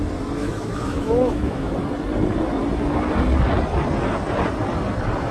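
Single-cylinder engine of a KTM RC125 sport motorcycle accelerating from a rolling start, its note climbing slowly under heavy wind rumble on the rider's microphone. A brief rising note comes in about one and a half seconds in.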